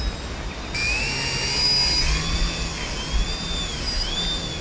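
Electric motor and propeller of a Hobbyking Hummer 3D foam profile plane spooling up about a second in to a high whine at a push-off hand launch. Its pitch rises, then dips and rises again with the throttle as the plane climbs.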